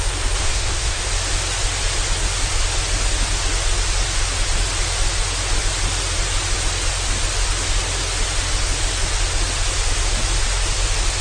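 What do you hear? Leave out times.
Loud, unchanging hiss of static with a low hum underneath, a noisy audio feed that covers any sounds in the room.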